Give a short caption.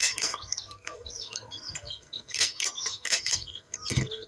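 A small bird chirping in quick repeated runs of short, high chirps, over the rustle of banana leaves being handled. A few sharp clicks.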